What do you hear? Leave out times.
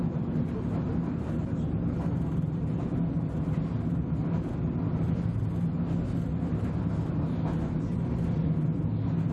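Interior running noise of a DB class 646 (Stadler GTW) diesel multiple unit travelling along the line: a steady low drone from the traction unit mixed with wheel and rail noise, even throughout.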